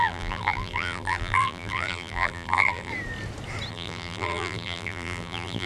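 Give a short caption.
Birds calling across an open field.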